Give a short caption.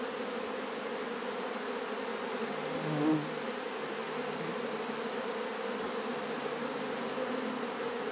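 Honey bee swarm buzzing: the steady, dense hum of many bees flying and clustering.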